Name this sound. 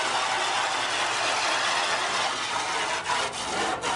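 water spray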